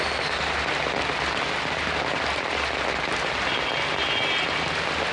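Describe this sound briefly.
Heavy monsoon rain pouring down on a flooded road.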